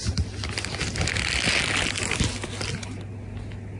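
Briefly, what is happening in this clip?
Cloth tote bag rustling and rubbing against the phone's microphone as the phone is handled.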